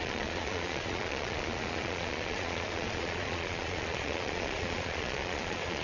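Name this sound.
stream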